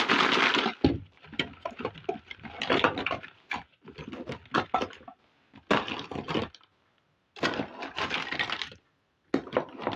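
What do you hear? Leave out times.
Small plastic toy kitchenware clattering and rattling in a plastic basket as it is handled, pieces knocking and clicking against one another. It comes in a dozen or so bursts with silent gaps between them.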